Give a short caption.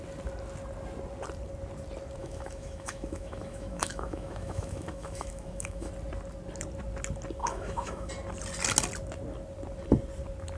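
Close-up eating sounds of khichuri eaten with the fingers: mouth chewing and biting noises and fingers working the rice on the plate, with scattered small clicks.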